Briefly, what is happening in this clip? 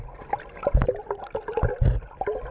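Muffled water sloshing and gurgling heard through a submerged GoPro Hero 3 Black's waterproof housing, with irregular knocks and bumps against the housing.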